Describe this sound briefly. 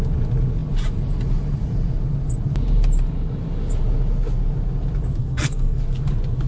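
Fiat Multipla driving, heard from inside the cabin: a steady low rumble of engine and road noise.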